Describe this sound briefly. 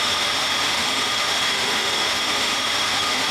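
1953 Farmall Cub's four-cylinder flathead engine idling steadily, warming up shortly after a winter cold start without the choke; it sounds pretty good.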